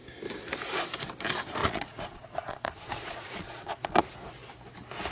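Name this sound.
cardboard box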